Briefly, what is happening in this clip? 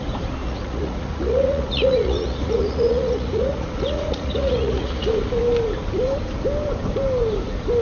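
Wood pigeon cooing.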